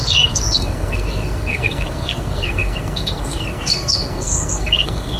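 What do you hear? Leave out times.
Small birds chirping, many short calls scattered through the whole stretch over a faint outdoor background.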